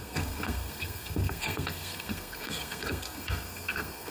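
Screwdriver turning a screw at a chainsaw carburetor, with metal parts handled: irregular light clicks and taps, and one sharper click about three and a half seconds in.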